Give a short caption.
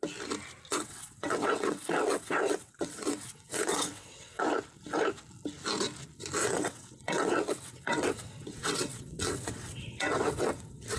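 A spoon scraping and stirring a crumbly walithalapa mixture of rice flour, sugar and coconut around a metal pan.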